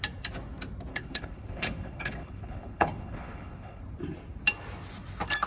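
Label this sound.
gearbox bearing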